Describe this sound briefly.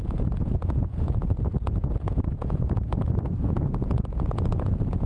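Wind buffeting a camera microphone under an open parachute canopy: a loud, steady low rush with many short crackles throughout.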